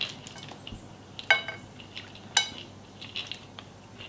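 Cashew pieces rattling and clicking in a tilted glass jar as they are shaken out onto a salad, with two sharper glassy clinks about a second apart near the middle.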